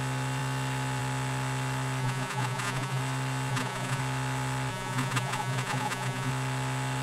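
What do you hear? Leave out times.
Small amphibious aircraft's engine running steadily at low power while it taxis slowly on the water. The sound is loud, with an even drone that holds one pitch throughout.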